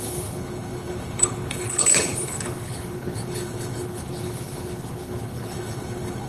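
Small metal parts handled at a workbench: the AR-15 barrel nut and its thin shims clicking together, with a light metallic clink and brief ring about two seconds in, then faint ticks and rubbing. A steady low hum runs underneath.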